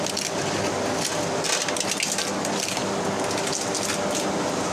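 Electric coconut-deshelling machines running with a steady hum over a continuous dry crackling of coconut shells being pried off and broken.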